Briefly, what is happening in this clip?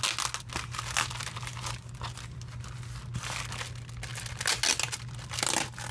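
Thin clear plastic gift baggie crinkling as it is handled and opened, in a handful of sharp crackling bursts with quieter rustling between.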